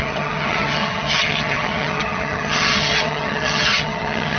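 Vacuum cleaner running with a steady motor whine, its narrow tube nozzle sucking dust from between books on a shelf. The rush of air swells and fades about once a second as the nozzle is pushed around and rubs against the books.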